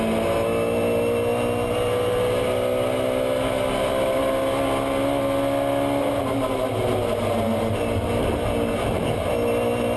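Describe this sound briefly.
BMW E90 Super2000 race car's 2.0-litre four-cylinder engine heard from inside the cockpit at racing speed.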